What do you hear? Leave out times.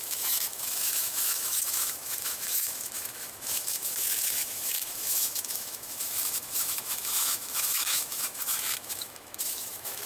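Clear plastic stretch wrap being pulled off its roll and wound around wooden posts: repeated crinkling and crackling of the film, with squeaky stretching sounds. The crackles come in clusters.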